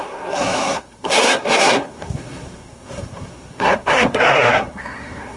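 Cordless drill-driver driving black drywall screws into film-faced plywood in several short bursts.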